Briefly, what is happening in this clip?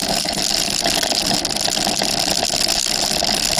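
Bicycle tyres rolling over a gravel road, a steady rumbling hiss with many small clicks and rattles from the bike jolting over stones, picked up by a camera mounted on the handlebars.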